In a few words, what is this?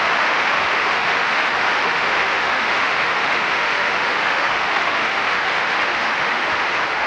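applause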